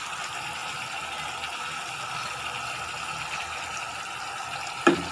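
Sliced onions in oil and sauce sizzling steadily in a frying pan, with one short knock near the end.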